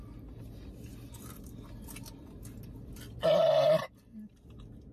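A woman's loud burp lasting about half a second, about three and a half seconds in, over a low steady hum.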